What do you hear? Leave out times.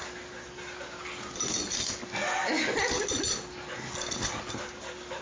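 A dachshund and a small Jack Russell-type mix play-fighting: irregular bursts of scuffling and scratching with brief dog growls and yips.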